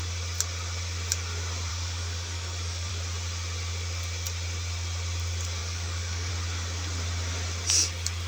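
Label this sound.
scissors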